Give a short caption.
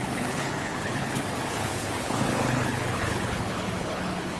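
Road traffic noise heard while riding: a steady rush.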